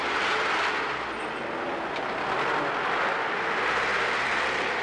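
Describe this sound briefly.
A car's engine and road noise.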